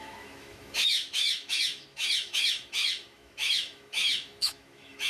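Budgerigar giving a run of about ten short, harsh squawks, roughly two a second, starting about a second in.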